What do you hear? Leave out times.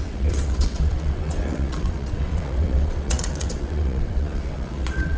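Keyboard typing: irregular key clicks as a short message is typed, over a steady low hum.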